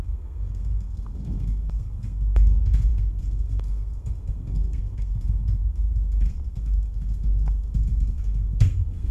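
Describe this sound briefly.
Typing on a computer keyboard: an irregular run of keystroke clicks.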